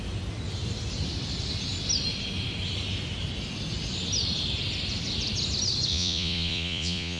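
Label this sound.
songbird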